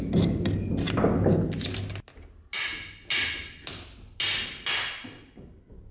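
Metal handling and scraping on an anvil for about two seconds, then about six hammer taps on metal roughly half a second apart, each ringing briefly.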